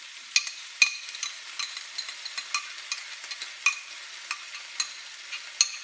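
Sliced red capsicums sizzling in a frying pan, under a run of sharp, irregular clinks and taps as a utensil scrapes tomato puree out of a jug into the pan.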